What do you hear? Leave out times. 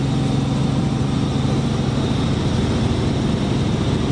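Helicopter engine and rotor heard from inside the cabin: a steady drone with a low hum.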